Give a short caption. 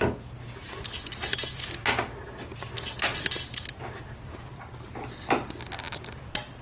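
Light knocks and clicks of a wooden panel and its screws being handled and driven in with a hand screwdriver, scattered irregularly.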